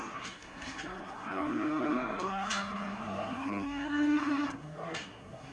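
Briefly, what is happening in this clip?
Several cattle mooing over one another, long calls that rise and fall in pitch, coming in two main bouts.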